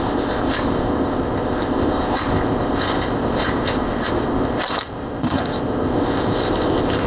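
Close handling noise of hands picking apart a tampon on a counter: scattered light clicks and taps, with a sharper pair of knocks about four and a half seconds in, over a steady background hiss.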